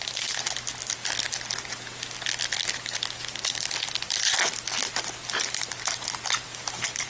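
Crinkling and tearing of a 2009 Leaf Certified Football trading-card pack wrapper being ripped open by hand: a dense run of sharp crackles, loudest about four and a half seconds in.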